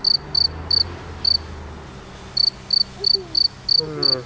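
Cricket chirps, the comedic 'crickets' effect for an awkward empty silence: short high single chirps at about three a second, with a pause of about a second partway through.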